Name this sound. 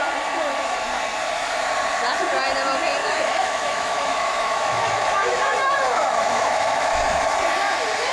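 hairdryer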